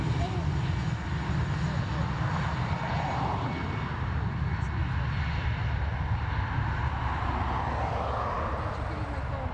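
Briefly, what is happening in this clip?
Airbus A319-112's twin CFM56 turbofans spooling up to takeoff thrust.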